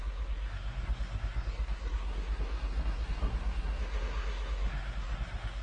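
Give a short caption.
Steady, heavy low rumble with a hiss above it, heard from a moving cruise ship's stern: wind buffeting the microphone mixed with the rush of the ship's wake.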